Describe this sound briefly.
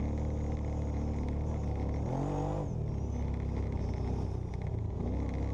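ATV engine running under load, heard from a camera mounted on the machine's front rack.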